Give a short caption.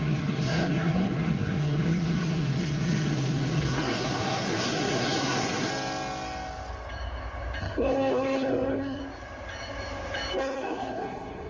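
Nathan K5 five-chime air horns on diesel freight locomotives sounding a series of long and short blasts.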